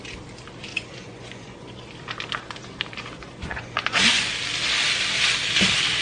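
Small crinkles and clicks of a plastic sausage wrapper as raw ground sausage is squeezed into a hot frying pan. About three and a half seconds in, a steady sizzle starts as the sausage browns and is broken up with a spatula.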